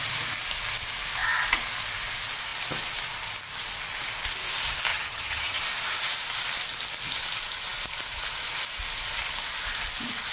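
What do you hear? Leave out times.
Masala-marinated fish steaks shallow-frying in hot oil on an iron tawa.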